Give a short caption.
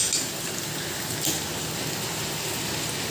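Knife clinking against a stainless steel plate while slicing fried egg balls.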